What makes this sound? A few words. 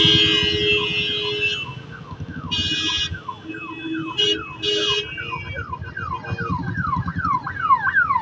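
ambulance siren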